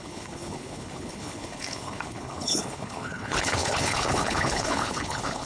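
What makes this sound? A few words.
simmering curry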